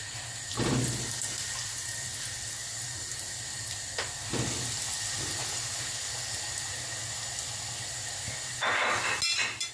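Breaded potato balls frying in hot oil in a deep pan: a steady sizzle starts about half a second in as the first ball goes into the oil. About eight and a half seconds in comes a louder burst of crackling with a few sharp clicks as another ball is added.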